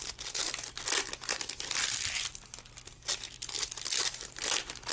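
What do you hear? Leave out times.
Foil trading-card pack wrappers (Panini Donruss Optic hobby packs) being torn open and crinkled by hand, the foil crackling in repeated irregular bursts throughout.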